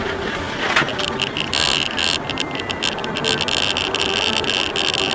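A car driving: steady road and engine noise with scattered clicks and knocks.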